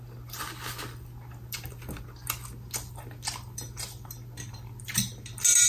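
Close-up chewing and mouth clicks while eating fried chicken, with a louder crunch about five seconds in.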